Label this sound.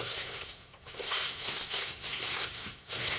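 packaging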